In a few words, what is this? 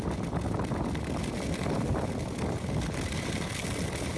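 skis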